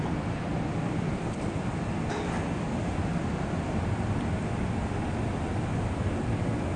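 Steady noise of a Vienna U-Bahn train standing at an underground platform, its on-board equipment running with a low hum beneath.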